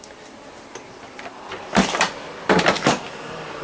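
Refrigerator doors being shut and latched: a quiet stretch, then a quick cluster of several sharp clicks and knocks about two seconds in, lasting about a second.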